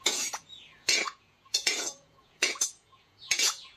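Perforated metal spoon scraping and knocking against an aluminium kadai, about five short strokes a little under a second apart, as hot mustard oil is spread up the pan's sides before frying.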